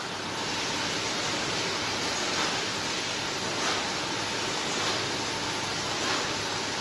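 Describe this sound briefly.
Tinplate printing line with UV curing oven running.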